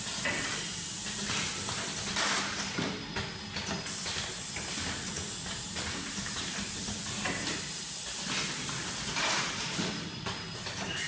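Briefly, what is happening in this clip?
Pneumatic automatic bag-filling machine running: a steady hiss of compressed air under a low hum.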